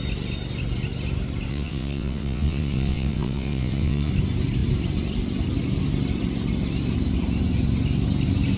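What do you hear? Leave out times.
John Deere X380 lawn tractor engine running steadily while mowing tall, overgrown grass.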